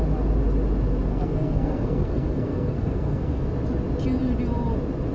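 Steady low rumble of road and engine noise inside a moving light cargo van's cabin.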